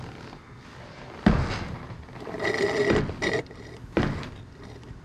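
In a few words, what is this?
knocks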